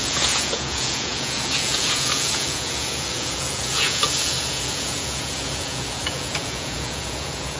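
Fried chicken and vegetables sizzling in a hot iron wok as they are ladled out, over a steady low hum, with a few faint clicks of the metal ladle against the wok.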